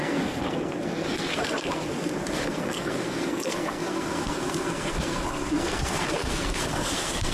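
River water flowing steadily, with scattered small clicks and knocks from handling gear, and a few louder knocks near the end.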